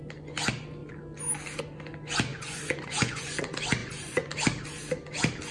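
Plastic hand pump inflating a long twisting balloon: quick, squeaky pump strokes at about two a second as the balloon fills.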